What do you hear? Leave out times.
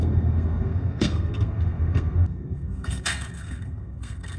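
Metal exhaust manifold gasket being worked off the cylinder-head studs of a Toyota Camry 2.4 engine: a quick run of light metallic clicks and scrapes.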